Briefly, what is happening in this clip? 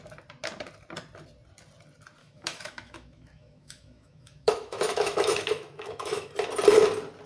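A plastic sachet of pudding powder snipped with scissors and shaken out into an aluminium saucepan, the packet rustling and knocking against the pot.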